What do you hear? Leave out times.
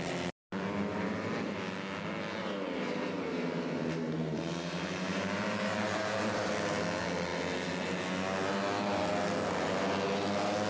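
Several four-stroke 130 cc big-bore racing motorcycles running hard past on the straight. Their overlapping engine notes rise and fall as the bikes accelerate and pass.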